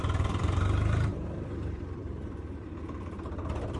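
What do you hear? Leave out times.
Tractor diesel engine running.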